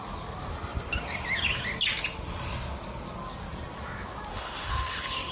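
A flock of budgerigars chirping and warbling, with a burst of quick chirps about a second in and another near the end, over a low background rumble.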